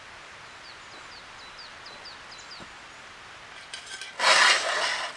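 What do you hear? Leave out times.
A small bird chirping in a run of short, quick falling notes.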